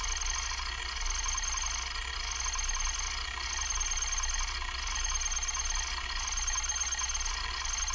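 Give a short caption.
KALOK KL3100 105 MB stepper-motor hard drive seeking.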